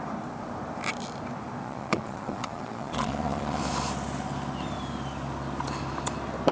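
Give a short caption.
Scattered clicks and light scrapes of small parts being handled while a motorcycle windscreen is fitted, over steady outdoor background noise.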